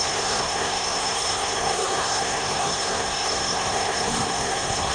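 Cordless drill running at a steady speed with an even whine, its bit boring into the plastic tank of a pump sprayer.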